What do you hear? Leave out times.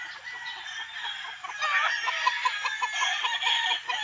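Several gamefowl roosters crowing one after another and overlapping, with clucking in between.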